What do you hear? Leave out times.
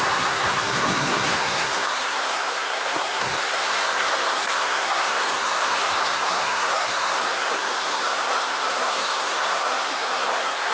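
Small, shallow river rushing over stones through a riffle: a steady hiss of running water.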